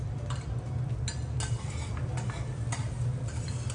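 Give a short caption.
Metal teppanyaki spatulas scraping and clicking against a steel griddle as fried rice is stirred and turned, with a light sizzle and a steady low hum underneath.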